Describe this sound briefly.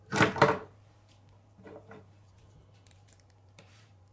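K'nex plastic rods and connectors clicking and snapping together as they are handled and fitted by hand: scattered light clicks.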